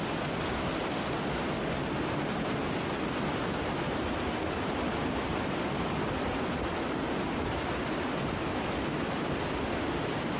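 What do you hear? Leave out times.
Ambience mix of ocean surf with rain and wind.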